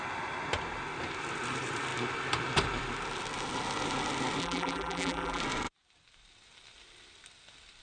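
Food frying in a pan: a steady sizzle with a few sharp pops. It cuts off abruptly about five and a half seconds in, leaving a much quieter hiss.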